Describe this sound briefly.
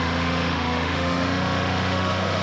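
Big Bertha, an old crop-spraying truck converted for pulling, running hard under heavy load on a pull.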